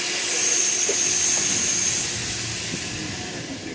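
Steam hissing from a standing Chinese QJ 2-10-2 steam locomotive (Iowa Interstate No. 6988), slowly dying away, with a thin high whine running through it from about half a second to two seconds in.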